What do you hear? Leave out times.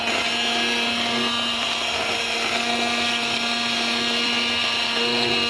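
Electric immersion (stick) blender running steadily at one speed, its blade head submerged and blending thin tamarind chutney in a steel pot, with a steady motor whine.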